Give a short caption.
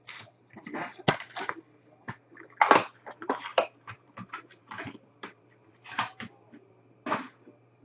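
Clear plastic wrap crinkling and cardboard rustling as hands unwrap and open a Bowman Chrome hobby box of trading cards, in irregular crackles.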